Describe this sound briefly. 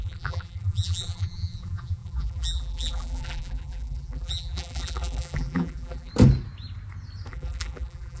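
A cat eating wet cat food from a plate, with soft wet chewing and licking clicks close by, while birds chirp in the background.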